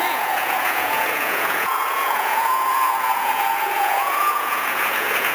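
Audience applauding and cheering, with voices whooping in long, wavering calls over the clapping.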